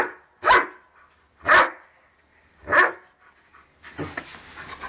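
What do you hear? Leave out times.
A dog barking at the spray from a garden hose: about thirty short, sharp barks in irregular runs with short pauses. The dog is worked up at the hose as it plays.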